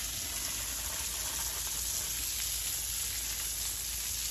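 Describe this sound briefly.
Garden hose spraying water onto concrete stepping stones, washing play sand down into the joints between them.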